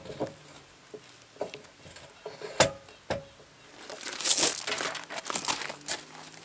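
Electric tongue jack's tube knocking and scraping against the trailer A-frame's jack mount as it is slid down into place: a few separate sharp knocks, then a longer scraping, rustling stretch about three and a half to five and a half seconds in.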